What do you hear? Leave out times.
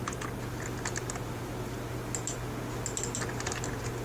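Typing on a computer keyboard: a few scattered single keystrokes.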